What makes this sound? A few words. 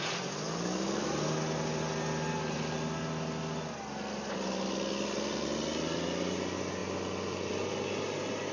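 skidder engine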